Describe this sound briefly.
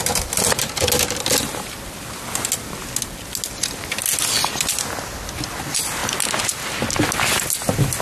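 Camping gear being handled: irregular rustling and crinkling of fabric or packaging, with scattered light clicks and small knocks coming in stop-start clusters.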